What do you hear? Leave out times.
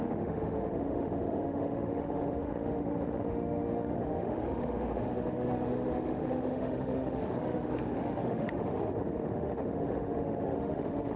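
Honda CRF150F's single-cylinder four-stroke engine accelerating through the gears.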